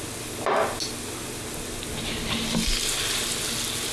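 Zucchini pancakes sizzling in hot oil in a nonstick frying pan, a steady frying hiss. A sharp knock less than a second in and a smaller click just after, then the sizzle grows louder around the middle with some utensil clatter as another spoonful of batter goes into the pan.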